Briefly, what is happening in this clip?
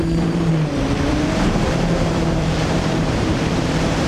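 DJI Flame Wheel F550 hexacopter's six electric motors and propellers buzzing as it lifts off and climbs, heard from the camera it carries: a steady hum over a rushing noise.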